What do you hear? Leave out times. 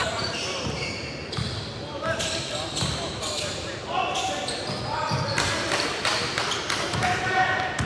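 Basketball game in a large gym: a ball bouncing on the hardwood floor again and again, with players' voices calling out, all echoing in the hall.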